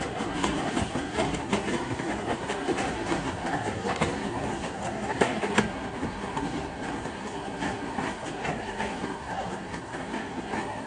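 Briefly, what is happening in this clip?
Wheels of open-sided railroad passenger coaches rolling over the track, clicking over the rail joints in an irregular clickety-clack over a steady rumble, slowly fading as the train moves away.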